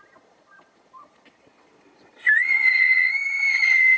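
Bull elk bugling: a loud, high whistling note comes in about halfway through and is held steady.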